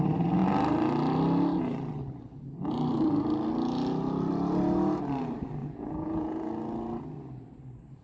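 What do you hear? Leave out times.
2003 Mustang Cobra's supercharged 4.6-litre V8 running through a Bassani catback exhaust with long-tube headers and an X-pipe, revving up and down in several pulls as the car drives and accelerates.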